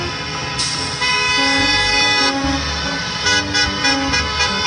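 School bus horns honking in long held blasts from about a second in, with a few short toots near the end.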